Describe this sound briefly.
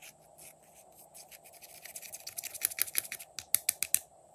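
Eyeshadow powder being scraped out of palette pans with a small pick, in runs of fine scratchy strokes.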